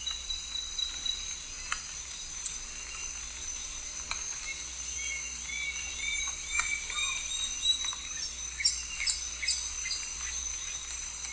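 Field recording of a lanceolated monklet calling, a scatter of short whistled notes over a steady high-pitched insect chorus of tropical forest. The recording cuts off suddenly near the end.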